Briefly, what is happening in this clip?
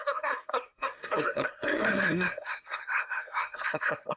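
A man laughing hard.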